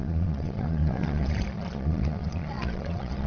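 Wind buffeting the microphone over small waves around a kayak, with a faint steady low hum underneath.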